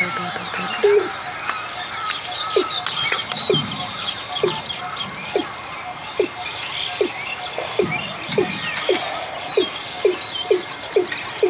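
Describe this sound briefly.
Watercock calling.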